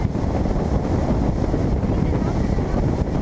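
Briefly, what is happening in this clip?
Nitro bass boat running at speed across a lake: steady wind rumble on the microphone mixed with the motor and the rush of spray along the hull.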